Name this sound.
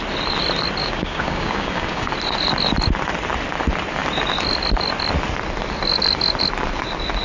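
frog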